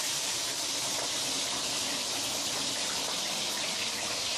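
Hot oil sizzling and spattering steadily around a whole Chinese pomfret just lowered into a stainless steel wok for deep frying. The fish went in salted and not patted dry, so the moisture on it makes the oil spatter.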